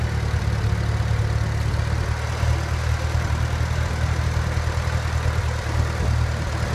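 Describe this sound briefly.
Ford 8N tractor's four-cylinder flathead engine idling steadily at an even speed.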